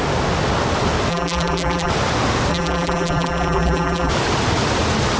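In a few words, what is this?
stream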